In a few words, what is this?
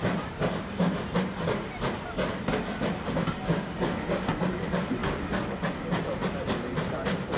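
steam locomotive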